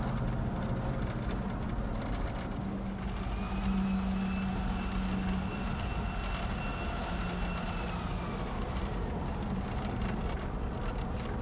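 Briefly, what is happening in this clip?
Giant mining haul truck running: a steady low engine rumble.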